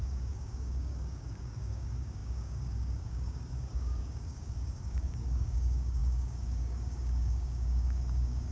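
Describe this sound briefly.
Steady outdoor background noise.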